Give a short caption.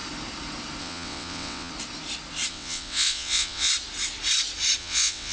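Four-cylinder LMS Princess Coronation Pacific No. 6233 Duchess of Sutherland working a train under steam.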